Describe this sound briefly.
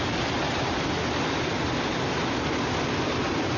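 River rapids rushing and churning over rocks: a loud, steady roar of whitewater.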